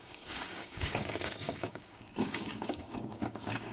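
Copper CPU heat-spreader lids clinking against one another as they are tipped into a plastic bag, with scattered sharp clinks. The loudest clink comes about a second in, alongside a brief rustle of the bag.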